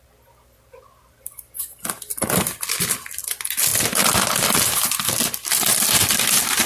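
A clear plastic bag crinkling and rustling as it is handled and pulled open, starting about two seconds in after near silence and loudest in the second half.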